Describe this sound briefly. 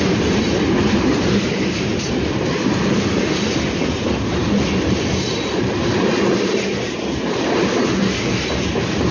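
Freight train of tank cars passing close by at speed: a steady, loud rumble of steel wheels on the rails, with clacks as the wheels cross the rail joints.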